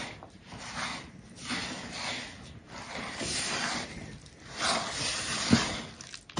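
Wet biscuit dough of cornmeal, oil, milk and eggs being stirred in a mixing bowl, in repeated strokes about once or twice a second, with one sharper knock about five and a half seconds in.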